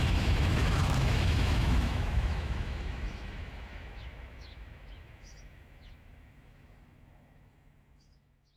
Soundscapes > Nature
A recording of a train passing by with birds in the background.
car, Field, ambience, recording, train, residential